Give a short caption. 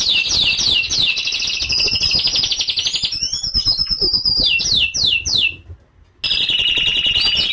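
Domestic canaries singing: long, rapid trills and rolls mixed with sweeping chirps, in several phrases broken by short pauses.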